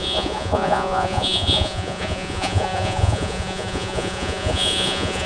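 Street ambience: a steady low traffic rumble with people talking nearby in short bursts.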